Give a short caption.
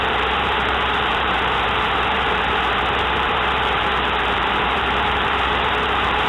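Steady, loud in-flight noise of a light aircraft, a constant rushing drone with a faint steady hum and a low rumble under it.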